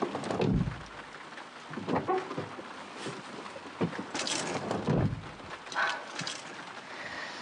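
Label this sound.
thud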